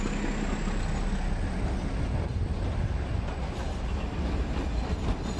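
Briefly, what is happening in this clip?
Nilgiri Mountain Railway train's coaches rolling slowly past, a steady rumble with scattered clicks of the wheels over the rail joints.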